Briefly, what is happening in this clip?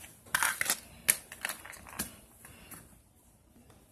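Slime being pressed, poked and squished by fingers, giving irregular sticky clicks and pops in quick clusters, with a few knocks of a plastic slime tub against the table.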